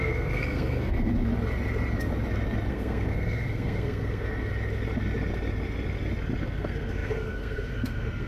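Adventure motorcycle running steadily along a dirt track, heard through heavy wind noise on a helmet-mounted action camera's microphone, with one thump about half a second in.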